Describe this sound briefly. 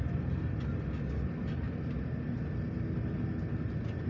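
Engine and road noise of a moving vehicle, heard from inside as a steady low rumble.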